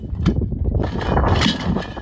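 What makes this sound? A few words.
tire bar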